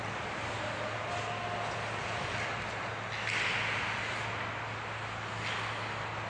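Ice hockey rink during play: a steady low hum under a continuous hiss of skates on the ice, with a few faint sharp clicks and a brief louder scrape about three seconds in.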